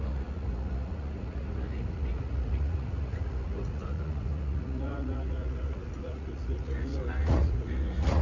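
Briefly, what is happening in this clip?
Steady low rumble of a bus's engine and tyres heard from inside the bus as it drives along a motorway.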